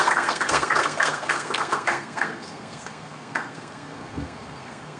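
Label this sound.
applause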